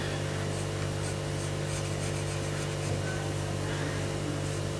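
Pencil drawing lines on carved wood: faint short scratching strokes, mostly in the first half, over a steady low hum.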